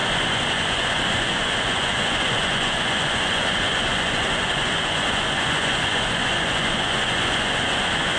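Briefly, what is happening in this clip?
Whitewater rapids rushing over and around boulders: a loud, steady rush of water.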